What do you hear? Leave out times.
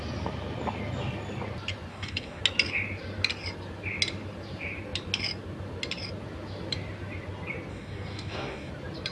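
Thick pumpkin and sago pudding simmering in an electric pot, giving scattered faint pops and clicks, with short high chirps among them.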